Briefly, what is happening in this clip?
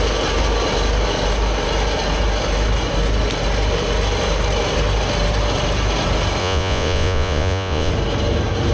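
Renault 85-150 4x4 fire truck's diesel engine idling steadily.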